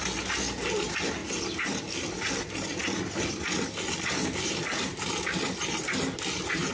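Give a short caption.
Milk squirting from a cow's teats into a partly filled galvanized metal bucket during hand milking: hissing jets in a regular rhythm as the hands squeeze in turn.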